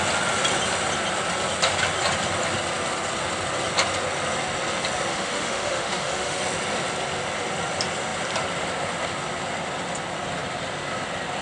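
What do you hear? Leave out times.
John Deere tractor engine running steadily as it pulls a John Deere 592 round baler through the hay.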